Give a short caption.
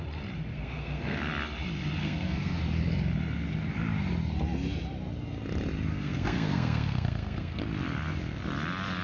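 Motocross dirt-bike engines revving hard, their pitch rising and falling again and again with throttle and gear changes.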